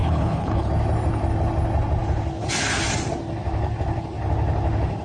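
Semi-truck diesel engine idling with a fine rhythmic pulse, slowly fading, with a short sharp hiss of air brakes about two and a half seconds in. It cuts off suddenly at the end.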